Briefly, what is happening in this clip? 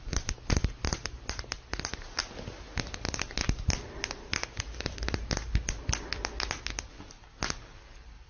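Close-miked ASMR handling sounds.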